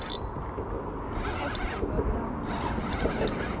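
Wind rumbling on the microphone, with faint scattered clicks from a spinning fishing reel while a large hooked fish is being fought on the rod.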